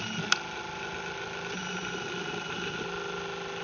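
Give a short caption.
M3D Micro 3D printer printing: its stepper motors hum and whine in short stretches of shifting pitch as the print head moves, over a steady high tone.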